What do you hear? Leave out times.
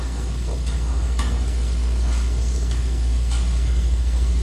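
Food sizzling on a restaurant flat-top griddle, with scattered clinks and scrapes of cooking utensils, over a steady low hum.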